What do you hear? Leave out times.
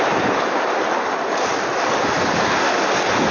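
Small sea waves washing in and breaking around shore rocks.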